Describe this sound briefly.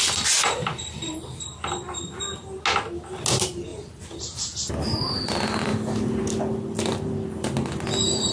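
Pliers and metal clicking and knocking against the stuck oil dipstick of a 1984 Honda XL125S engine, whose O-ring is stuck.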